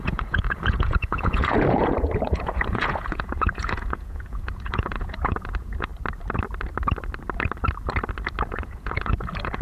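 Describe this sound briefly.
Muffled water sloshing and gurgling around an SJ4000 action camera in its waterproof case, worn on a swimming terrier's back, with many small knocks and scrapes from the case.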